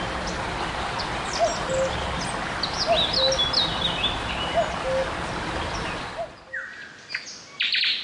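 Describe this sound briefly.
Small birds chirping and calling over a steady rushing background.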